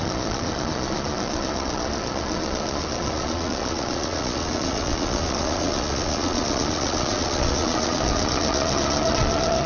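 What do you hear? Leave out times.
Electric commuter train pulling out of a station.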